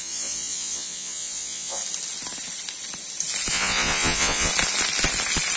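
Sliced onion sizzling in hot oil in a frying pan. About three and a half seconds in, curry leaves go into the oil and the frying grows louder, with dense crackling.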